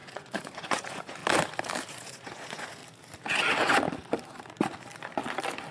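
Cellophane shrink wrap crinkling and tearing as it is stripped off a sealed trading-card box, then the cardboard lid rustling as it comes off, with the longest burst about three seconds in. Small clicks and taps between.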